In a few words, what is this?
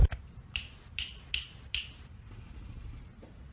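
clicks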